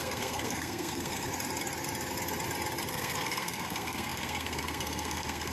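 Diesel engine of a tracked rice combine harvester running steadily close by as the machine moves along the muddy edge of a paddy ditch.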